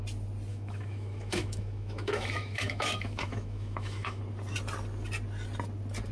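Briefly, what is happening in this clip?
Wooden pestle knocking in a terracotta mortar while a metal spoon scrapes and clinks against its sides, pounding Thai papaya salad.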